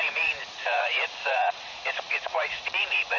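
Another ham operator's voice heard through a Yaesu handheld transceiver's speaker, thin and tinny with the lows and highs cut away, over a faint hiss.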